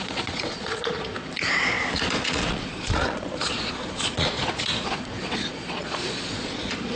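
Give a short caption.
Ice being bitten and chewed by two people close to the microphone.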